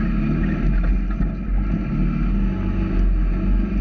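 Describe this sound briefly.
Sand rail engine running under way over sand, a steady drone whose pitch wavers up and down as the throttle changes.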